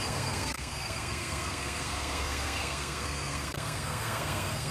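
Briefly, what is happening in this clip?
Steady low rumble of outdoor background noise, with two faint clicks.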